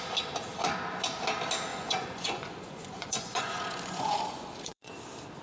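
Irregular clicks and knocks of metal frame pieces being handled and a bracket being slotted into the frame by hand, some with a short metallic ring.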